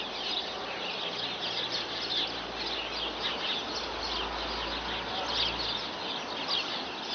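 Many small birds chirping at once, a dense chatter of short, high chirps with no let-up.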